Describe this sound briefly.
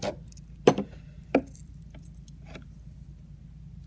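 A metal knife blade scraping and cutting a soft blue waxy block on a wooden cutting board.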